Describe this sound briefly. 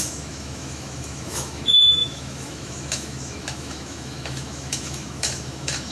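Close-up eating sounds of ramen noodles.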